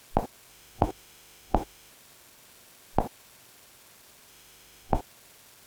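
Google TV interface navigation sounds: six short, soft clicks at uneven spacing, one each time the menu focus moves.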